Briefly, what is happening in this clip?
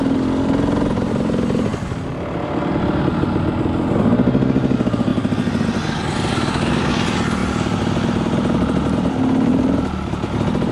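A small vehicle engine running, its revs rising and falling again and again as the throttle is opened and closed.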